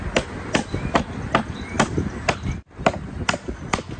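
Claw hammer striking a chainsaw-carved wooden birdhouse in quick, evenly spaced sharp blows, about ten of them at roughly two and a half a second, knocking out waste wood to hollow the birdhouse.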